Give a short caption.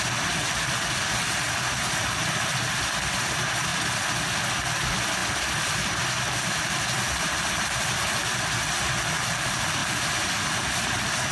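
Water at a rolling boil in a pan over a gas burner, giving a steady hiss with no break.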